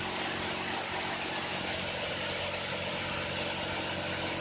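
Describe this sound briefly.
Oasis Monsoon touchless car wash during its high-pressure rinse: the pump motor runs with a steady hum under the hiss of the water jets spraying the car.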